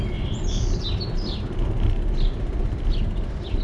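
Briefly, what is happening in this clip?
Steady low rumble of wind and road noise picked up on a bicycle-mounted action camera, with songbirds chirping overhead.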